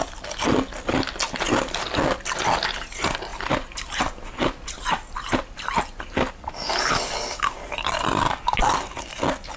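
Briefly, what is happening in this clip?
Clear ice cubes being bitten and chewed close to a clip-on microphone.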